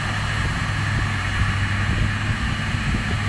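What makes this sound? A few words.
tractor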